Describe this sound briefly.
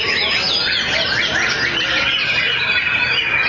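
White-rumped shamas (murai batu) singing at a songbird contest: a dense run of overlapping, fast-changing whistled phrases.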